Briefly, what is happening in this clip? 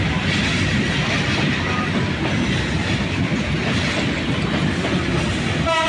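Bangladesh Railway intercity passenger coaches running past on the track: a steady noise of wheels on rails.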